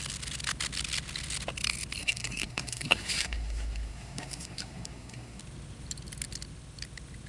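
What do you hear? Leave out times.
Metal slide parts of a Taig mini-lathe being handled and cleaned by hand: scattered sharp clicks and taps as the pieces knock together and are set down, with rag scraping in between.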